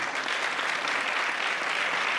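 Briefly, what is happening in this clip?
Theatre audience applauding.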